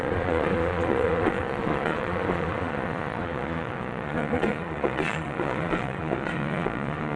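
A Class 55 Deltic locomotive's twin Napier Deltic two-stroke diesels working as the train pulls away, the engine note fading after the first second or two. Over this, the wheels of the passing coaches click over rail joints and pointwork, more busily in the second half.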